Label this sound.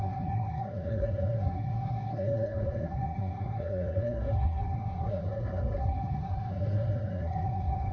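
level crossing alarm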